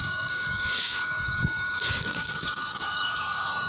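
Small wood-burning camp stove with its battery-driven fan running as a steady high whine, with scattered small crackles and ticks from the burning wood.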